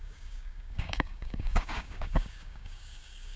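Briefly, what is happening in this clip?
Sport-fishing boat under way at sea, its engine and wake making a steady low rumble.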